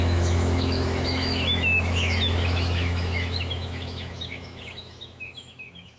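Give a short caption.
Birds chirping and twittering over a low steady hum.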